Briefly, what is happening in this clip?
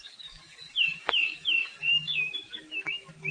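Small birds chirping and twittering, many short high calls overlapping in quick runs.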